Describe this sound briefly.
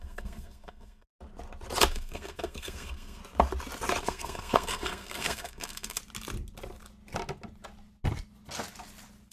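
Foil trading-card packs being torn open and crinkled by hand.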